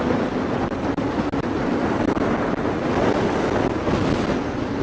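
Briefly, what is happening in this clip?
Motorcycle engine running as the bike filters through traffic, over a steady rush of road noise.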